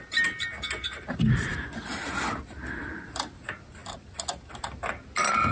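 Light clicks and taps of hands handling engine parts and spark plugs, with a dull thump about one and a half seconds in and a louder clatter near the end.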